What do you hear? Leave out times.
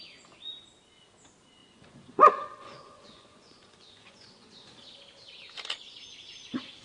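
Hunting hound barking at a wild boar.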